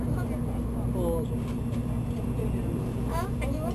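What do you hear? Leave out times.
People talking over the steady low hum of a Shinkansen carriage interior.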